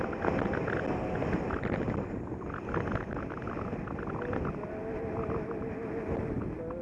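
Wind buffeting the microphone and road noise from a bicycle-mounted camera while riding, with frequent small knocks and rattles. A faint wavering tone comes in about four and a half seconds in.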